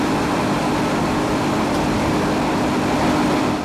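FG Wilson 200 kVA generator set with a Scania diesel engine, running with its baffled doors open: a loud, steady engine noise with a constant hum. It is a bit loud.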